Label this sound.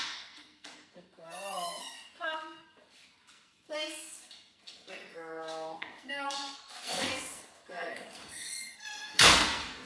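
door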